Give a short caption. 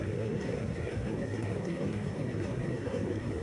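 Cab noise of a VL10 electric locomotive running at speed: a steady rumble of the wheels on the rails with a hum underneath.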